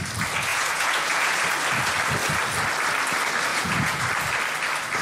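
Audience applauding, a steady spatter of hand claps.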